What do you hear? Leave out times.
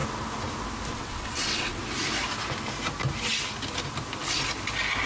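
Pages of a hardbound Leuchtturm1917 sketchbook with thick 180 g/m² paper being turned by hand: faint, scattered paper swishes and rustles.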